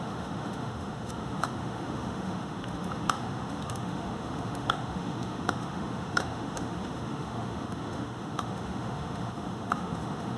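Corgi puppy gnawing a hard dental chew: irregular sharp clicks and crunches of teeth on the chew, about nine over the stretch, over a steady hiss.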